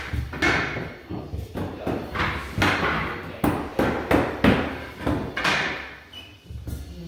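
Mallet strikes on a pneumatic hardwood-flooring nailer firing cleats into the boards: about a dozen sharp bangs at an uneven pace, often two or three in quick succession, each with a brief hiss after it.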